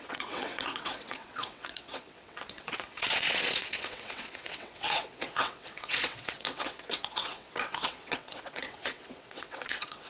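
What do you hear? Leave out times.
Close-miked eating sounds: someone bites into a cream-filled bread and chews, with many small wet mouth clicks throughout.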